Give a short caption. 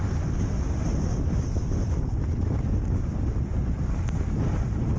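Wind buffeting the microphone of a camera worn by a skier moving downhill, heavy and unsteady in the low end, with a high hiss of skis sliding over snow.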